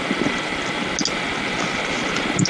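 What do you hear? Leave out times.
A few faint, sharp clicks from computer controls being operated.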